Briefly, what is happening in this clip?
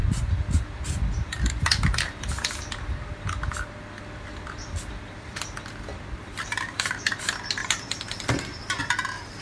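Spray cans and round stencil lids being handled on a painting board.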